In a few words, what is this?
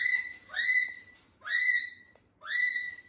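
cockatoo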